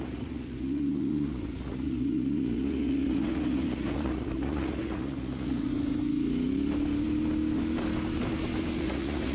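Yamaha Ténéré 700's parallel-twin engine running as the bike rides along a dirt track, its note rising and falling a little with the throttle.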